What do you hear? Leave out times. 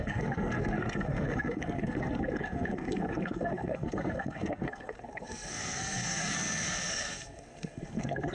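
Scuba diver breathing through a regulator, heard through the underwater camera housing.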